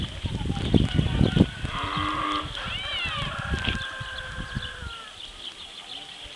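Livestock calling: a short bleat about two seconds in, then a longer, level call that glides down at its end near five seconds. Low bumps on the microphone come in the first second or so.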